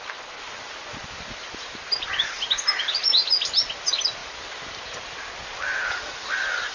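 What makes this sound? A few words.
songbird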